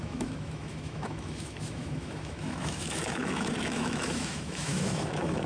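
Bleach water and suds sloshing and squishing. The wet noise swells about two and a half seconds in and eases off near the end.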